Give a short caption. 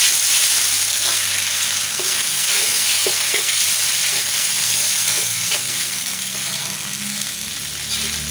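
Mee goreng noodles sizzling in a large wok as a metal spatula stir-fries them, with scattered scrapes and clacks of the spatula against the wok over a steady high sizzle.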